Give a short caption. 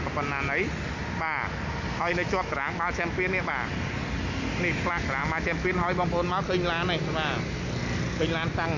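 A person talking in bursts, over a steady low background rumble.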